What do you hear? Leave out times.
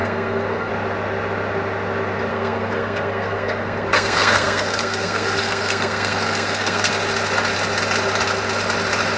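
A welding machine hums steadily.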